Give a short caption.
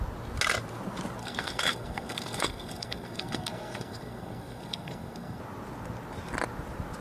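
Plastic case of a Casio fx-7700GE graphing calculator being smashed: scattered sharp cracks and knocks.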